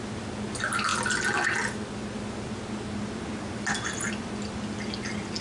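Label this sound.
pouring liquid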